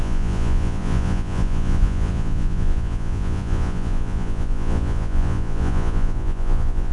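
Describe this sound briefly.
Denver airport's rubber-tyred automated underground train running through a tunnel, heard from inside the car.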